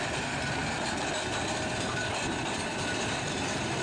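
Blackpool Balloon double-deck electric tram passing close by, its wheels running on the street-track rails with a steady rumble and clatter.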